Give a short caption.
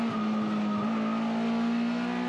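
Honda S2000 race car's four-cylinder engine at full race pace, heard from inside the cabin.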